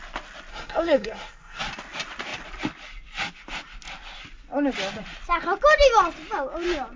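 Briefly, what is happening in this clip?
Steel shovel scraping over a concrete floor and turning a sand-and-cement mix, stroke after stroke, with short pitched calls heard now and then between the strokes.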